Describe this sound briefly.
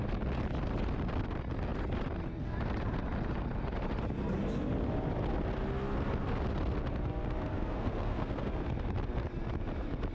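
Side-by-side UTV engine running while driving over sand dunes, its pitch rising and falling with the throttle several times, over a steady rush of wind and driving noise.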